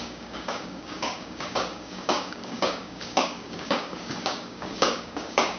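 A faint series of short, sharp clicks, about two a second and slightly uneven.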